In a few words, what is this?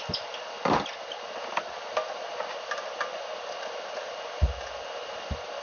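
wood lathe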